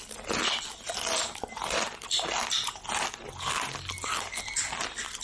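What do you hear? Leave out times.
Close-miked crunchy chewing of crisp jalebi.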